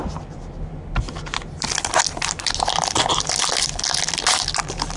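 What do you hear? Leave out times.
Scattered taps and knocks as a cardboard trading-card box and its pack are handled.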